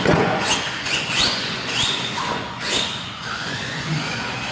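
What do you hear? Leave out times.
Electric motor of an R/C monster truck whining, its pitch rising and falling with the throttle.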